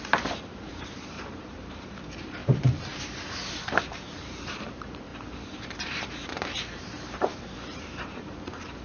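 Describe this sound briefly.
Pages of a large photo book being turned by hand: repeated short paper swishes and rustles.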